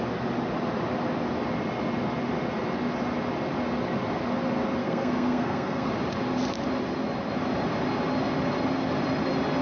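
Train running with a steady hum over a low drone, and a short high hiss about six and a half seconds in.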